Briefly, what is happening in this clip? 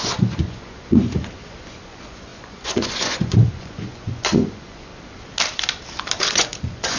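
Irregular scratchy rustles and soft thuds of a kitten pouncing and scrabbling on carpet after a feather wand toy that is swished and dragged along the floor, coming in short spurts with brief pauses between.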